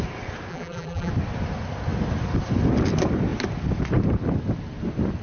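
Irregular low rumble of wind and handling noise on a hand-held camera's microphone, swelling through the middle, with a few sharp clicks a little past halfway.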